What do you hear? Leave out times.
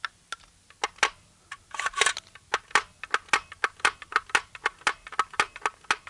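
Streetsweeper 12-gauge shotgun's drum mechanism clicking as the drum's spring is wound back up.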